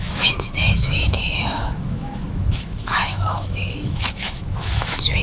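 A person whispering in short phrases, with pauses between them.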